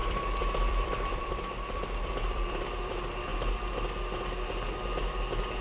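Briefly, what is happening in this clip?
Electric tilt-head stand mixer running with its flat beater turning batter in a steel bowl.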